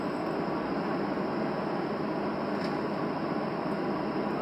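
Steady cabin noise of a Boeing 737 taxiing with its engines at idle, heard inside the cabin at a window seat over the wing: an even rumble and hiss without change.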